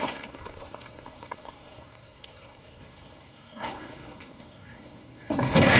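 Large pot of water boiling as boiled spiny lobsters are lifted out with a perforated metal skimmer, with a brief loud noise near the end.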